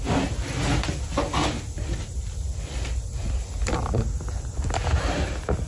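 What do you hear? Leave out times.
Scattered handling noises: rustles, clicks and knocks.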